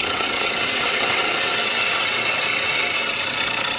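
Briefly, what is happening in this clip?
Rikon slow-speed bench grinder (1725 rpm, half horsepower) running with a steady hum while the wing of a bowl gouge, held in a sharpening jig, is ground against the wheel, giving a bright hissing grind.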